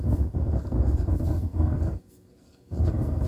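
Pen writing on paper: short scratching strokes over a low steady hum. The sound cuts out abruptly for under a second past the middle, then resumes.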